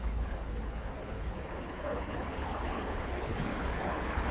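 Steady low wind rumble on the DJI Osmo Pocket's built-in microphone, over outdoor city background noise, as it is carried down a staircase. There are two faint footstep knocks near the end.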